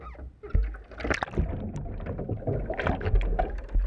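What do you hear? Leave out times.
Sea kayak capsizing and being rolled back upright in a butterfly roll, heard from a microphone on the kayak's bow deck. Light splashes and knocks of hull and paddle come first.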